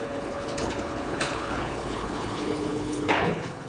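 Elevator doors sliding shut, with a knock a little after three seconds as they close; the station's steady rumble drops off once they are shut.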